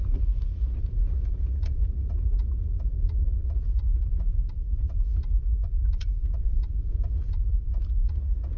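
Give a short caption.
Car driving on snowy roads: a steady low rumble of engine and road noise.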